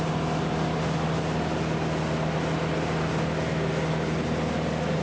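Cabin drone of a 1974 Cessna 177B Cardinal's four-cylinder Lycoming O-360 engine and propeller in flight, heard from inside the cockpit. A loud, steady, even hum with a strong low tone.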